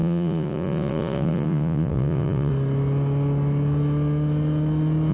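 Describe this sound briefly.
Mazda Miata MX-5 NA's four-cylinder engine heard from inside the cabin at track speed.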